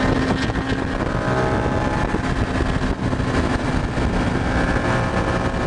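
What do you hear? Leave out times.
Ducati 899 Panigale's L-twin engine running at highway speed under a steady rush of wind.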